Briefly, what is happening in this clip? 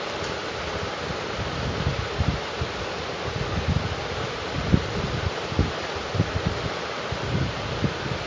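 Cloth rustling and irregular soft low knocks as hands work a needle and thread through fabric stretched in a wooden embroidery hoop, over a steady hiss.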